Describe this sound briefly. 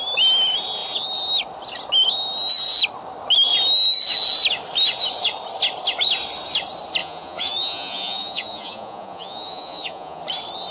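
Bald eagles calling at the nest: first a fast run of short, high chirps.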